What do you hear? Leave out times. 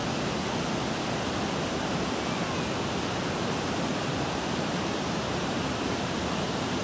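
Tomara waterfall: water cascading in many thin streams down a rock face and splashing onto stones below, a steady, unbroken rush.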